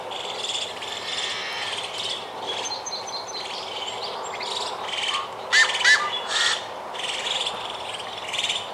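Birds chirping and calling in repeated short notes, with a louder run of calls about five and a half seconds in, over a faint steady outdoor hiss.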